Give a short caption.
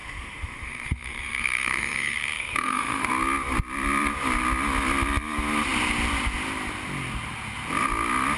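Motocross motorcycle engine heard from on the bike, revving up and falling back again and again through the gears at racing speed, with knocks and rattles from the bumpy dirt track.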